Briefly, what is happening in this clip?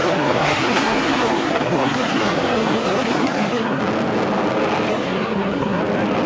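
Fighter jet's engines running loudly overhead during an aerobatic display.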